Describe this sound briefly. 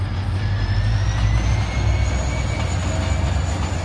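Diesel locomotive hauling a Mugunghwa-ho passenger train past at speed.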